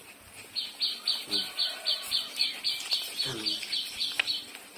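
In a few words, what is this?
bird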